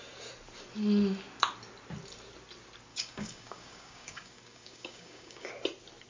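People chewing mouthfuls of meat pie, with faint scattered crunches and mouth clicks, and a short hummed "mm" about a second in.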